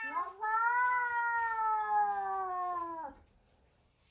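Domestic cat yowling: a short call at the start, then one long drawn-out yowl of about three seconds that sinks slowly in pitch and breaks off. It is a hostile caterwaul between two cats meeting for the first time, face to face through crate bars.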